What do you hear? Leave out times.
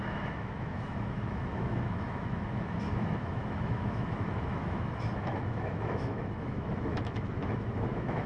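Interior running sound of a JR West 521 series electric train, a motor car with a Toshiba IGBT inverter drive, travelling at a steady pace. Wheels rumble on the rail, with scattered clicks from the track and faint steady whining tones above.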